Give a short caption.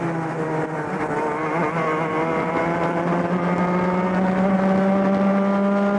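Two-stroke 100cc racing kart engine heard close up on board, revs climbing along the straights and holding high.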